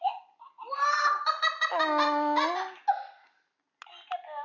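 A person's drawn-out, high-pitched laughter: two long held cries with wavering pitch, then cut off sharply about three and a half seconds in.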